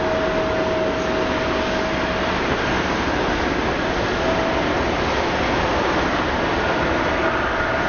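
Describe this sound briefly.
Steady jet engine noise of airliners taxiing: a broad, continuous rumble with faint steady tones that come and go.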